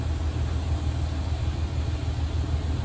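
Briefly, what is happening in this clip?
Diesel railcar engine running steadily, heard from the cab.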